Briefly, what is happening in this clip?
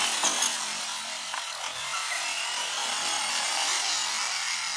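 Toy RC stunt car's small electric motors and gears whining as it drives, its rubber tyres scrubbing on concrete.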